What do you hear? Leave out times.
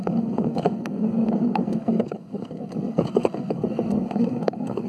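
Wind buffeting a handheld phone's microphone on a moving bicycle, with scattered knocks and rattles from the phone and bike.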